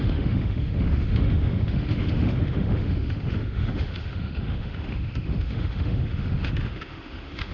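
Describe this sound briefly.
Heavy wind buffeting on a chest-mounted GoPro's microphones as a mountain bike descends a trail at speed.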